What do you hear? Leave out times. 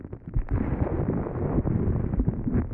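Bath water sloshing and churning, heard from a camera held under the water in the tub: dull and muffled, a rumble full of knocks and bumps.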